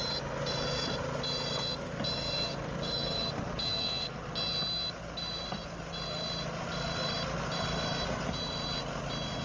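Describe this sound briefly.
Hi-rail weed-sprayer pickup truck running along the rails toward the listener, its engine growing louder as it nears, with a beeping alarm repeating at a steady pace throughout.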